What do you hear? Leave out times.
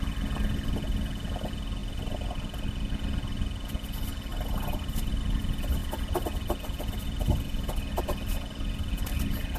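Wooden pencil scratching on paper as lines are sketched, in short irregular strokes, over a steady background hum with a thin high whine.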